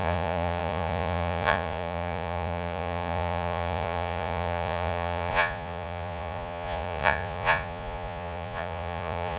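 Steady hum of a kitchen fan, with a handful of sharp clicks and knocks of a utensil against a frying pan as fried squash is lifted out to drain.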